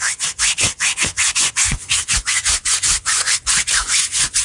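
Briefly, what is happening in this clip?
Hands rubbing along bare forearms close to a microphone.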